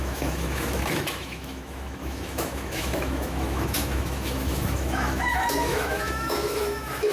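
A rooster crows once about four and a half seconds in, a call lasting roughly two seconds. Under it are scattered knocks and rustles from orange flexible plastic conduit being pulled and handled, with one sharper knock near the end.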